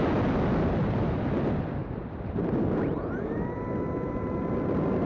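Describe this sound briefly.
Heavy wind rush buffeting the onboard camera of an XK A1200 RC plane in flight.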